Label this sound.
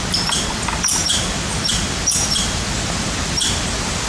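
animal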